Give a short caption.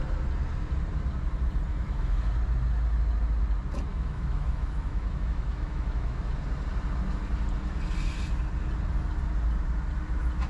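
Steady low rumble of car engine and road noise while driving slowly through town traffic.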